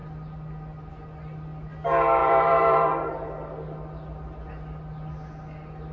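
Horn of an approaching NJ Transit commuter train, one blast that starts suddenly about two seconds in, holds for about a second and fades away. A steady low hum runs underneath.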